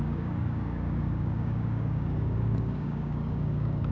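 A steady low engine drone running at constant speed, over a haze of outdoor background noise.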